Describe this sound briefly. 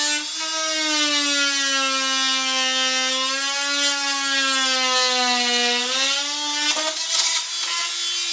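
Corded oscillating multi-tool undercutting the bottom of a wooden door frame and architrave, its blade guided flat on a laminate offcut.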